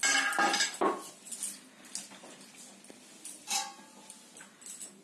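Stainless-steel bowls clattering and clinking as they are handled, with a burst of clatter about half a second in and a few lighter clinks after it, one with a short metallic ring.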